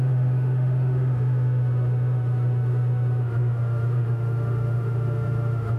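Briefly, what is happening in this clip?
Motorcycle engine running steadily while riding.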